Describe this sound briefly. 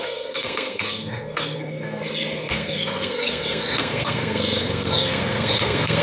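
Spoons and forks clinking on plates during a meal, with a bird giving repeated short falling chirps.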